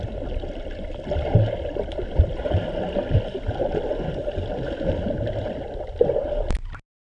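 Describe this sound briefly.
Muffled water noise recorded underwater while snorkeling.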